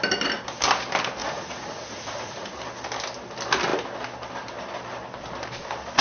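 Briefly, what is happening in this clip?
Plastic bag crinkling and rustling in several sharp bursts as it is handled and folded, with light clinks of a metal measuring cup against a steel pot.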